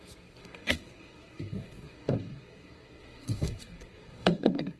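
Basset hound puppy gnawing on a raw carrot: about five short crunches and knocks of the carrot against the wooden floor, the loudest cluster near the end, over a faint steady hum.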